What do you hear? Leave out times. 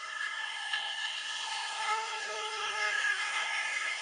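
Electric motor and propeller of an RCPowers F-22 V1 radio-controlled foam jet whining in flight, a steady high whine that shifts a little in pitch with throttle and swells louder several times as the plane passes nearer.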